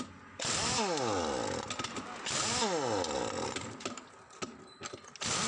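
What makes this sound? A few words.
impact wrench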